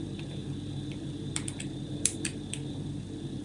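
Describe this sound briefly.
Sparse, sharp metallic clicks from a five-pin euro cylinder lock being picked with a hook pick and tension tool. The pins and core click as the core slips in and out of a false set.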